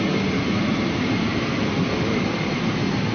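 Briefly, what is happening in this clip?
Steady hiss and hum of a Boeing 777-300ER's cabin ventilation, with a faint high steady whine running through it.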